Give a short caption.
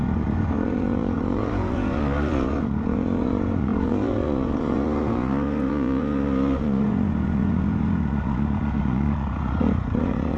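Honda CRF450R's single-cylinder four-stroke engine under hard riding, its pitch climbing and dropping again and again as the throttle is opened and closed.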